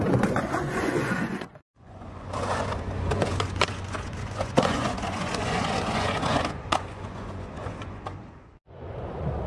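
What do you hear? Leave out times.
Skateboard wheels rolling on concrete, with sharp clacks and cracks of board pops and landings.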